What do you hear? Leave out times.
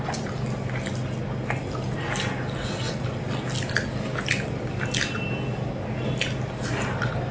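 Close-up eating sounds: wet chewing and lip smacks, with squishes of rice and chicken curry being mixed and picked apart by hand, coming as many short irregular clicks. A steady low hum runs underneath.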